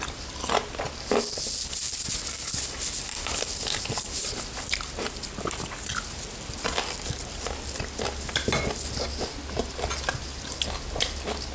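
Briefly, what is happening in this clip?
A person chewing and crunching fried chicken wings and atchara, pickled green papaya relish: a scatter of small crunches and clicks.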